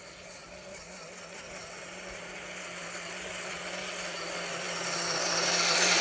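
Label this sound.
RC truck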